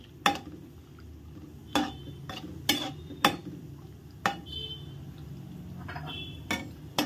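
Metal ladle stirring cashews in frying oil in a kadai, knocking and scraping against the pan every half second to a second over a low hum. A faint high whistling tone comes in near the end.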